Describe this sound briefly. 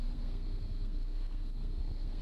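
A ferry's engine running steadily underway, a constant low drone with a steady hum over it, and wind buffeting the microphone.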